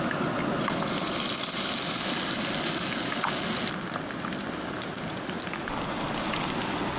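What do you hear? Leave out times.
Tempura-battered trout deep-frying in a small pot of hot oil on a backpacking gas stove: steady sizzling with scattered crackles and pops.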